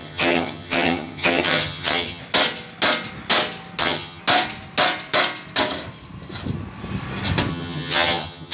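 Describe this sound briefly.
Hand hammer striking a steel sheet laid over a steel rail, bending it into a curved concrete-mixer drum panel.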